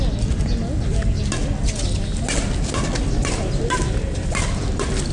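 Badminton rackets striking a shuttlecock back and forth in a fast rally: sharp, crisp hits start about a second in and come roughly every half second, about seven in all.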